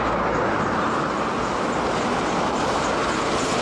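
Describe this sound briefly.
GWR King class four-cylinder 4-6-0 steam locomotive No. 6024 King Edward I working hard at speed, running past close by with a steady, heavy rumble.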